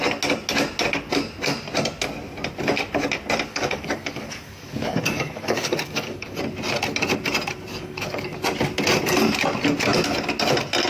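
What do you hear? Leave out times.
A screwdriver turning out the long steel screw that holds the inner and outer faceplates of an armored door's lock together.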